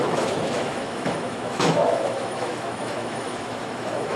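Tenpin bowling alley din: a steady rumble of balls rolling down the lanes, with a sharp impact about two seconds in.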